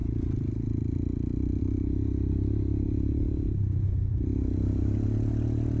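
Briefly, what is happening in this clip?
Motorcycle engine running steadily under load while riding.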